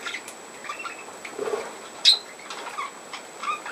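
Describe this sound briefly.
Budgerigars chattering with quick chirps and warbling, and wings fluttering as birds land and take off.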